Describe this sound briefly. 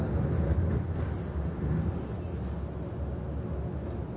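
Coach engine and road noise heard from inside the cab while driving at speed: a steady low drone, with voices faintly under it.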